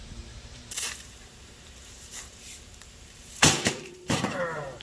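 Axe blows on a Breadman bread maker's plastic housing: a small knock about a second in, then two sharp hard hits near the end, the second followed by a brief ringing rattle of loosened parts.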